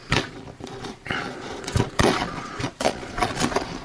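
Cardboard box of a mini helmet being opened by hand: a few sharp snaps and scrapes of the flap and card tearing loose over light rustling, the loudest a little over two seconds in.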